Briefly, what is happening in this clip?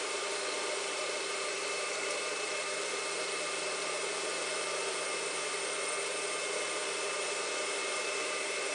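Band saw and its dust extractor running, a steady loud whir with a high whine.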